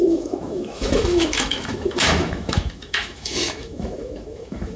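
Koros tumbler pigeons cooing, low wavering coos throughout. Over them come a few sharp knocks and rustles, the loudest a crack about two seconds in.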